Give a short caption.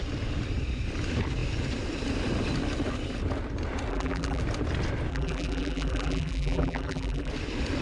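Mountain bike descending a dirt trail, heard through a GoPro Hero 9's microphone: steady wind rush buffeting the mic over a continuous low rumble of tyres and bike rattle.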